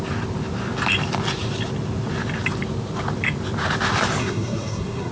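Old stiff paper wrapping of a compass package being torn and unfolded by hand: scattered crackling and rustling of paper in a few clusters.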